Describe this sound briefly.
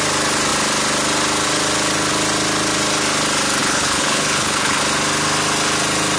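Small single-cylinder air-cooled diesel engine running steadily at a constant speed, driving the winch of a portable construction hoist.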